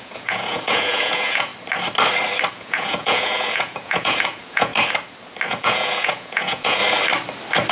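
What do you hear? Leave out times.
Rotary dial of a Northern Electric desk telephone being wound and released digit after digit, each return sending a quick run of clicks as the number is pulse-dialed on an outside line.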